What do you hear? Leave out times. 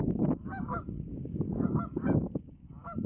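Geese honking, a rapid string of short calls repeated throughout, over a constant low rumble.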